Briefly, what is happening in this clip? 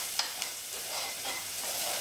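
An onion, garlic and ground-spice mixture sizzling in oil in a stainless steel pot while a wooden spatula stirs it, with many short scrapes of the spatula against the pot.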